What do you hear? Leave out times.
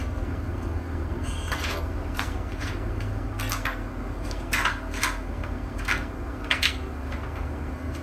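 Scattered sharp clicks and light clinks of small parts being picked through in a plastic parts organizer.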